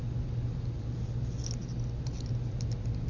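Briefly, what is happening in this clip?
Small metallic clicks and ticks of steel split rings being pried open with split ring pliers and worked onto a metal scale, scattered and irregular.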